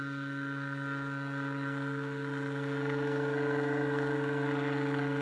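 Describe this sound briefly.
Baritone saxophone playing a multiphonic.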